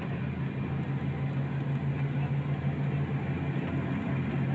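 Cabin noise inside a moving Mercedes-Benz OF 1623 front-engine diesel bus: a steady low engine hum over tyre and road rumble, growing slightly louder toward the end.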